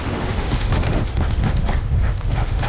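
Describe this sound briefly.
Dog running flat out with a GoPro strapped to its chest harness: its breathing and paw strikes against a constant rumble and knocking of the harness-mounted camera.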